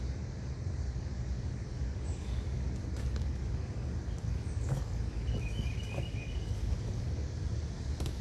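Outdoor garden ambience: a steady low rumble, a few faint clicks, and a brief high chirping about five and a half seconds in.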